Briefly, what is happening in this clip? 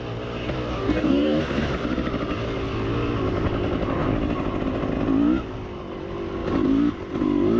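Motorcycle engine being ridden hard, its pitch repeatedly climbing under throttle and falling off as the rider shifts and backs off.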